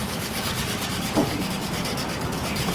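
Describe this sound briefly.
Sawmill machinery running loud and steady as the carriage carries a large log through the circular headsaw.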